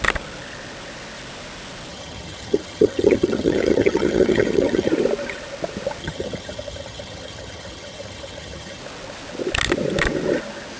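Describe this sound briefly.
Scuba diver breathing through a regulator underwater.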